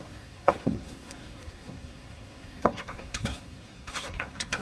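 Metal knocks and clinks as suspension parts are handled at the front CV axle and steering knuckle. There is a sharp knock about two-thirds of a second in, two more around three seconds, and a quick rattle of small clicks near the end.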